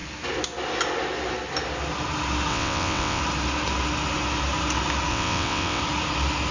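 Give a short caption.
A fork stirring and scraping a wet batter of grated eggplant, egg and flour in a bowl, with light clinks of the fork against the bowl.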